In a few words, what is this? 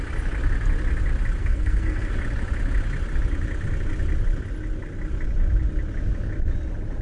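vehicle engine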